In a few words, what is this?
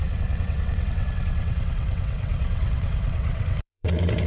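motorcycle engine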